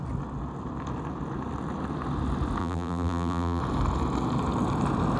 Soundscapes > Urban
voice 14-11-2025 3 car
Car, CarInTampere, vehicle